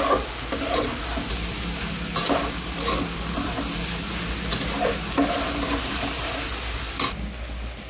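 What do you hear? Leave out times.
A metal ladle stirs raw rice and peas frying in an aluminium pot, with a steady sizzle and a few scraping clicks against the pot.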